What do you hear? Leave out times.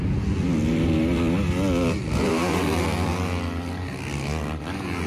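Several off-road motocross motorcycles racing on a sand track, their engines revving up and down in many overlapping pitches as they pass.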